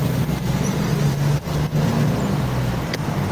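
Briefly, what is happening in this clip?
Street traffic: motor vehicle engines running in a steady low rumble.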